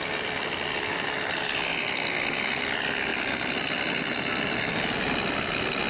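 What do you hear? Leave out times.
Engine sound module of a 1/10-scale RC Jeep Wrangler JK Rubicon playing a recorded engine through its small speaker, idling and rising with the throttle as the truck crawls.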